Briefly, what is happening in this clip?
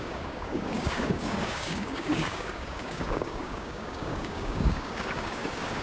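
Steady rush of flowing river water.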